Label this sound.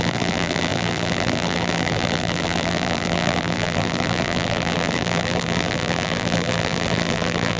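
airplane engine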